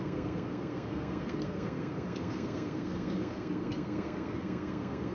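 Steady low mechanical drone, with a few faint clicks.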